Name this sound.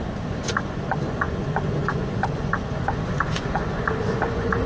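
turn signal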